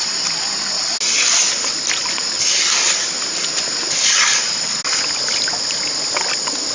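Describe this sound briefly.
Insects buzzing steadily in a high-pitched chorus.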